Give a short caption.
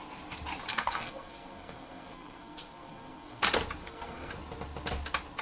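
Handling noise of a camera being repositioned by hand on a desk: scattered clicks and short rustles.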